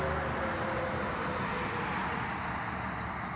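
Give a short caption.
Highway traffic.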